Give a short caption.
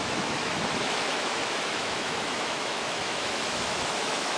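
Ocean surf breaking and washing over a rocky shore: a steady rush of waves, with a few brief low bumps of wind on the microphone.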